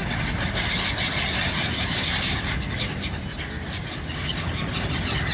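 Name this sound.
gull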